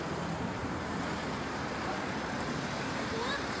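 Steady hum of road traffic in the street, even and unbroken.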